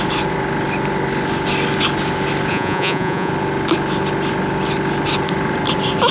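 Near-quiet room with faint rustling as a newborn baby moves about, and a few brief squeaky vocal sounds from the baby near the end.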